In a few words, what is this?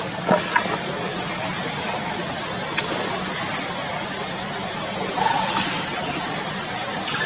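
insects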